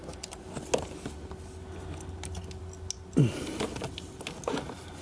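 Light clicks and taps of a CTEK battery charger lead's plastic plug and wiring being handled at a car battery, over a faint steady hum. A brief sound glides downward in pitch a little past halfway and is the loudest moment.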